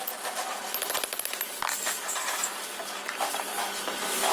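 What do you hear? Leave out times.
Hammer blows on a steel punch driving parts into metal bearing housings, with sharp metal clinks and knocks of parts handled on the bench. The strikes are irregular, some in quick runs of taps.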